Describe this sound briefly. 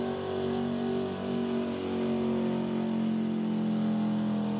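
Lifted Ford mega truck's engine running flat out as it pulls a weighted sled, held at a steady high pitch.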